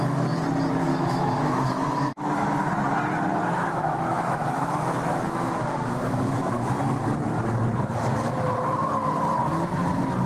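A pack of banger-racing cars running hard around the track, many engines revving together over one another. The sound drops out for an instant about two seconds in.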